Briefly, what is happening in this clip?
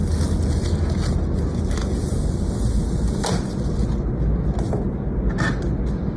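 Hands unwrapping a new manga volume: packaging rustling and tearing, with light handling taps and a bonus card being slid out.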